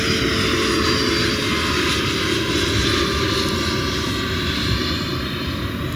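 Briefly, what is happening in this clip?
Freewing Avanti RC jet's 80 mm 11-blade WeMoTec electric ducted fan whining steadily in flight.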